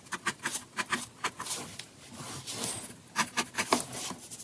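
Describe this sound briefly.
Fine-tip marker pen scratching on paper in quick runs of short hatching strokes, each stroke a brief faint scratch, with short pauses between the runs.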